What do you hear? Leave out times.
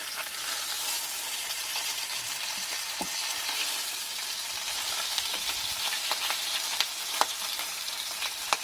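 Food frying in hot oil in a pan: a steady sizzle dense with small crackles and pops.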